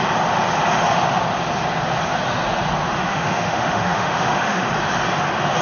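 Steady hiss and rumble of ambient noise from an outdoor microphone at the launch pad, with no distinct events.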